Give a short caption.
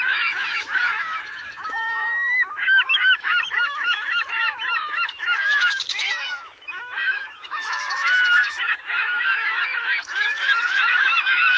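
A flock of birds calling, many calls overlapping.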